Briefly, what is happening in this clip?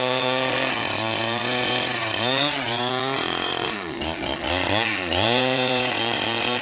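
Husqvarna 395 XP two-stroke chainsaw with a long bar running at full throttle while ripping lengthwise through a log. The engine pitch sags and recovers several times as the chain bogs under load.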